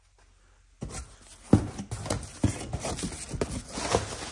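A cardboard box is opened by hand and the plastic air-pillow packing inside is pushed aside, giving rustling and crinkling with irregular clicks and knocks. The sound begins after about a second of near silence.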